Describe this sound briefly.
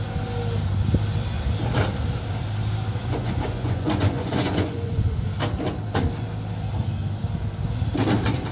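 SANY crawler excavator's diesel engine running steadily under load, with repeated sharp clanks and scrapes from the bucket and arm as it digs earth, and a tone that comes and goes.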